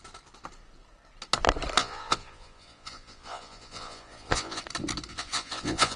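Paintball markers firing: sharp pops in quick bursts, a cluster about a second in, a single one about halfway through, and another run near the end.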